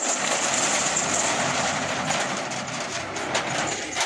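Rolling steel shop shutter being pulled down, a long, steady metallic rattle.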